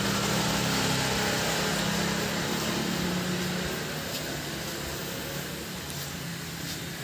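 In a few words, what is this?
engine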